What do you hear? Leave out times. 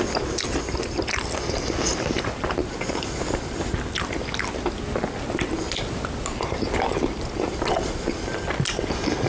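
Close-miked chewing of sauce-dipped honey barbecue chicken wing pieces: faint, wet mouth clicks and smacks scattered throughout.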